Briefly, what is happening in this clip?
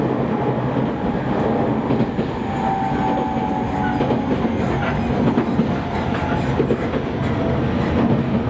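E501-series electric train heard inside the carriage, running with steady wheel-on-rail noise and occasional rail-joint clicks.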